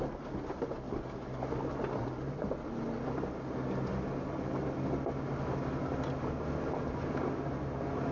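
Off-road 4x4's engine running steadily at low revs as it crawls slowly uphill over a rutted dirt trail, with scattered knocks and crunches from the rough ground.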